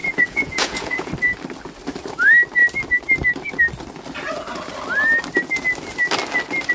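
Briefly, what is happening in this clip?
Domestic pigeons cooing and feeding on grain, with occasional sharp wing flaps as birds land and jostle.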